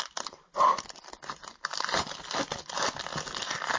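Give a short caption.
Foil trading-card pack wrapper being torn open and crinkled in hand, a crackling that comes in bursts.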